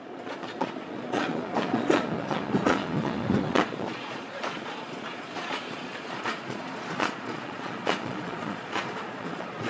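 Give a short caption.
Wheels of a vintage railway coach running on the track, clicking repeatedly over rail joints and pointwork, with the steady rumble of the moving train.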